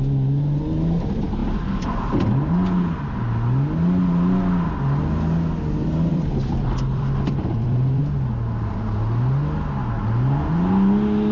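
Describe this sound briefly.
Toyota JZX100 Mark II's engine heard from inside the cabin while drifting, its revs climbing and dropping over and over with the throttle, with a few sharp clicks along the way.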